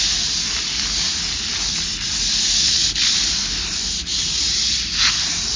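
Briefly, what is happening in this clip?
White tissue paper rubbed briskly back and forth against a surface close to the microphone: a continuous dry swishing hiss that swells and fades with each stroke, with a few short scratchy strokes.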